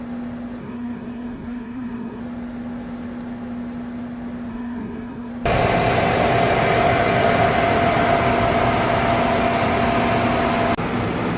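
Open-cased 24 V pure sine wave inverter running under load, a steady electrical hum at first. About five and a half seconds in it turns abruptly much louder, a steady rush of its cooling fans with a thin whine as heard right over the open case. It eases off a little near the end.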